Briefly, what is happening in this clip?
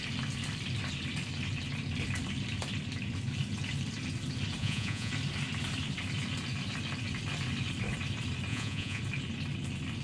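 Turkey pieces sizzling in hot oil in a frying pan.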